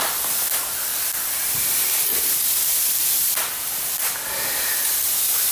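Twig campfire in a steel fire pit crackling: a steady hiss of burning wood with about six sharp, irregular pops and snaps.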